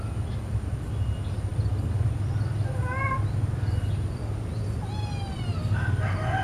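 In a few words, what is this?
cat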